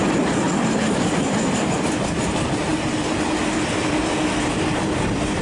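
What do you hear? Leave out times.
Freight train of covered car-carrying wagons, hauled by a Class 66 diesel locomotive, rolling steadily past with a continuous rumble of wheels on the rails.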